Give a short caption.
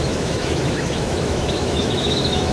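Open-air ambience: a steady low background rumble, with small birds giving scattered short high chirps and brief bursts of calls.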